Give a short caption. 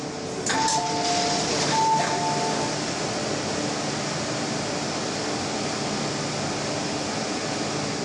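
MTR M-Train running in a tunnel: steady traction motor whine over wheel and track rumble.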